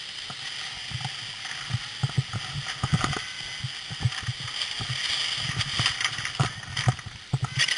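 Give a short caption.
A sled sliding down a snowy slope: a steady hiss and scrape of snow.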